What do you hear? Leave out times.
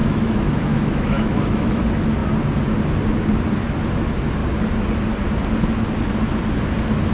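Steady low rumble of city traffic with a constant low mechanical hum.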